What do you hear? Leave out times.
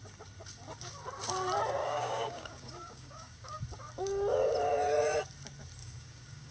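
Backyard chickens clucking.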